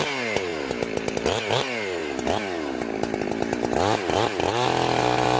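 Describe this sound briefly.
Ported two-stroke chainsaw warming up with its carburetor's high-speed jet set very rich, revved up and dropped back to idle again and again.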